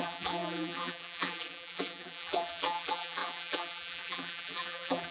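Metal spatula scraping and knocking against a metal wok as egg fried rice is stirred and turned, over a steady sizzle of frying. The knocks come irregularly, about two or three a second, and some leave a brief metallic ring.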